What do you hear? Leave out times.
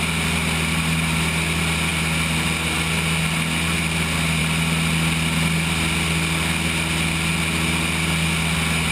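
Cessna 172's engine and propeller droning steadily in cruise flight, heard from out on the wing with a constant rush of air.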